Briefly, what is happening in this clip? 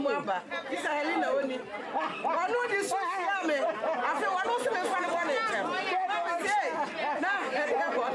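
Speech only: a woman talking into a microphone, with other voices chattering around her.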